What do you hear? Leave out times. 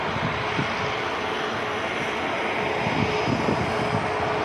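CFM LEAP-1A turbofans of an Airbus A320neo running steadily at taxi power, a continuous jet rush with a held tone and a faint high whine. Irregular low buffeting of wind on the microphone runs under it.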